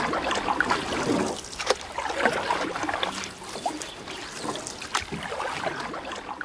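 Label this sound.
water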